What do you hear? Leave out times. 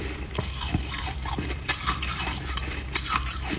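A person biting and chewing a compacted chunk of frost close to the microphone: a dense stream of crisp crunches and crackles.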